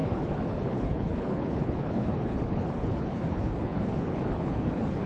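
Strong onshore wind buffeting the microphone in a steady rumble, with ocean surf washing behind it.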